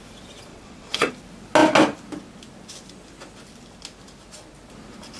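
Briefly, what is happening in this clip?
Metal parts of a cigarette-tube stuffing machine clicking and rattling as they are handled by hand.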